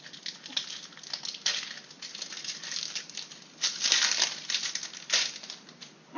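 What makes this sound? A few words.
foil wrapper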